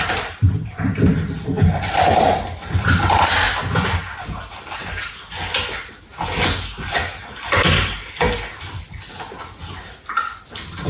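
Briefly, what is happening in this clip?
A big cat chewing and gnawing on a lump of raw meat.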